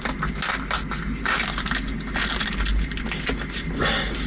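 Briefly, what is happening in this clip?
Plastic food pouch crinkling and rustling as it is handled, opened and squeezed out, with a few sharper crackles.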